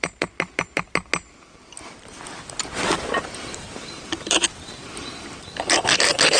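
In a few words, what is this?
hammer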